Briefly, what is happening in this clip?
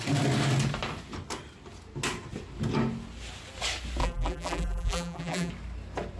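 Sheet-metal toolbox being handled and carried: irregular knocks, clanks and rattles.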